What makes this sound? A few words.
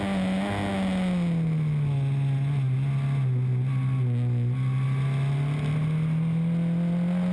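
race car engine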